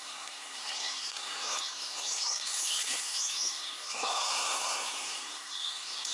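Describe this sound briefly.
Wild birds calling.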